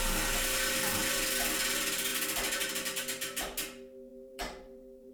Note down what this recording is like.
El mecanismo del reloj de la iglesia de Sant Bartomeu, a las doce de la noche. En las horas en punto las campanas resuenan dos veces, primero se tocan los cuatro cuartos y la hora; unos instantes después se toca la hora de nuevo, con sus toques correspondientes.